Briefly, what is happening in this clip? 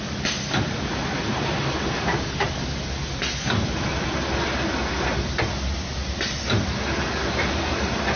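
Low-level palletizer and its roller infeed conveyor running.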